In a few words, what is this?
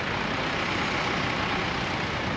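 tractor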